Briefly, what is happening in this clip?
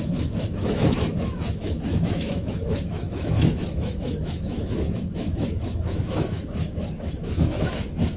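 Inside a KTM-5 (71-605A) tram on the move: wheels running on the rails under a steady low hum.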